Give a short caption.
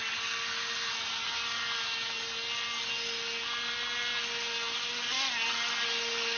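Udirc Venom UDI002 RC jet boat's electric motor whining steadily at full run across the water.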